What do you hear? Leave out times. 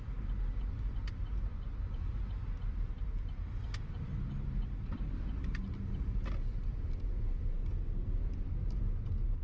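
Steady low rumble of motor-vehicle traffic on a city street, with a few scattered sharp clicks.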